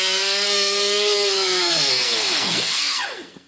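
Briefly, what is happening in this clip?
Pneumatic cutting tool cutting through a plastic inner fender liner: a high whine over a hiss of air.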